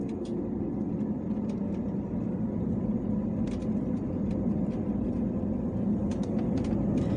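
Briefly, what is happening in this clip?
Jet airliner engines heard inside the passenger cabin.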